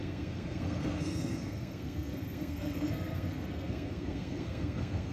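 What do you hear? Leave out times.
CSX intermodal freight train of double-stack container cars rolling steadily past, its wheels rumbling on the rails, with a few brief high squeals now and then.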